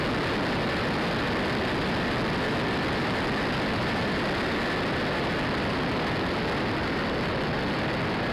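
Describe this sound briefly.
Engines and propellers of a radio-controlled four-engined DC-6B scale model in flight, heard from a camera on board the plane: a very loud, steady drone mixed with rushing air. A faint high whine runs through it.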